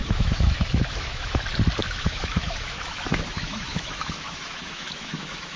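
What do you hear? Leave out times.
A small rocky mountain stream rushing and trickling over stones.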